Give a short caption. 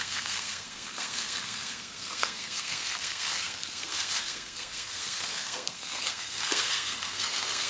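Coarse salt pouring from a bag over duck breasts in a dish to cure them.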